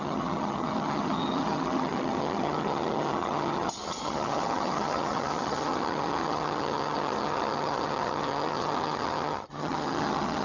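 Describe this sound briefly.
Chiltern Railways diesel multiple unit running along the platform, its engine drone and wheel noise steady and loud.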